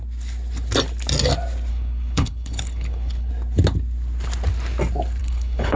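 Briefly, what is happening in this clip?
Straight-claw hammer knocking against the concrete blocks of a crawlspace pier as it is taken down.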